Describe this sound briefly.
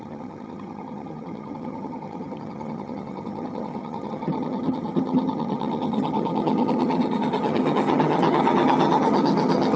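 Gauge 1 model train rolling on the track.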